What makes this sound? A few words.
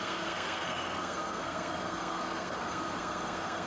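room hum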